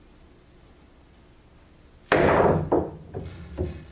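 Pool massé shot: the cue is struck steeply down on the cue ball with one sharp, loud knock about two and a third seconds in. A few lighter knocks follow as the ball runs off the rails.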